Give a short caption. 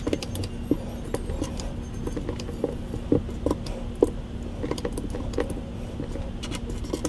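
Plastic Lego pieces clicking and tapping as they are picked off a wooden table and pressed onto the model: sparse light clicks, with a few sharper snaps scattered through.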